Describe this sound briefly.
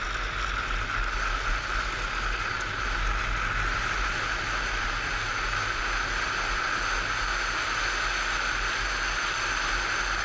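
Drift trike wheels rolling and sliding down asphalt at speed, a steady rough hiss with no let-up, with wind buffeting the camera microphone as a heavy low rumble.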